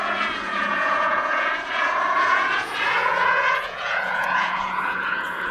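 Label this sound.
model jet turbine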